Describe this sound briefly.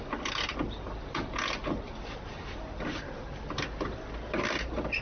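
Irregular sharp clicks and plastic taps from hands working the clips and screws of a Nissan Qashqai's air filter box cover loose.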